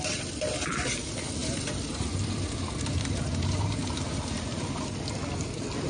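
Shredded cabbage and onion sizzling in a hot wok over a gas flame as they are stir-fried, with a metal spatula scraping and clicking against the pan, most sharply in the first couple of seconds.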